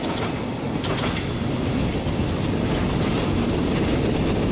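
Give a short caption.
Empty open freight wagons rolling past, their wheels clicking over the rail joints in a steady clatter.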